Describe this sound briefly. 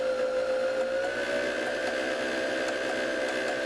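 Janome Emerald 116 sewing machine's motor running with the foot pedal pressed, driving the bobbin winder to wind thread onto a bobbin: a steady whine that rises slightly in pitch.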